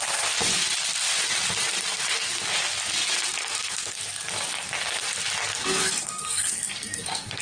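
Bread omelette sizzling in ghee on a hot griddle (tawa), freshly flipped and pressed flat with a steel spatula. The steady sizzle thins out about five and a half seconds in.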